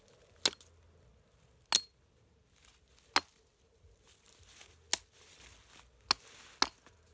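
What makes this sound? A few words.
chopping tool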